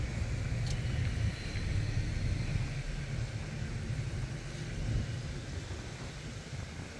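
A car's road noise heard from inside the moving car: a steady low rumble.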